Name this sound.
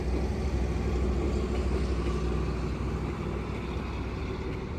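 diesel locomotive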